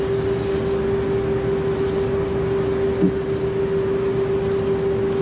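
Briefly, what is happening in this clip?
A steady machine hum, one constant tone held over an even rushing noise, with a couple of faint brief clicks.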